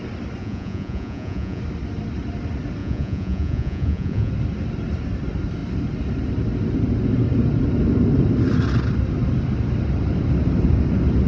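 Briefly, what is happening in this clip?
Automatic tunnel car wash machinery working over the car, heard from inside the cabin: a dense low rumble that builds, holds loud.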